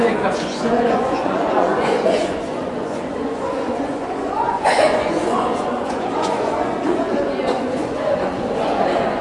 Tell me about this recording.
Inside the Chateau de Chambord, near the staircase, end of the visits, crowed, by F Fayard - PostProdChahut, Tascam DR44